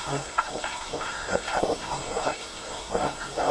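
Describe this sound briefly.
Litter of puppies, just under three weeks old, whining and squeaking as they squirm together in a pile.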